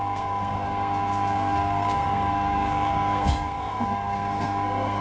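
Class 323 electric multiple unit heard from inside the carriage: a steady, multi-tone whine from its electric traction equipment over a low running rumble. A single knock comes a little past halfway.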